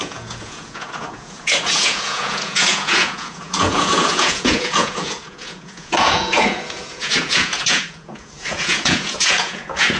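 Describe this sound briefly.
Irregular clattering knocks of things being handled and set down, in scattered clusters of sharp strokes.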